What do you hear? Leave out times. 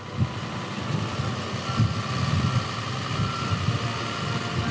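Cleango 550 compact street sweeper running while its hopper is raised.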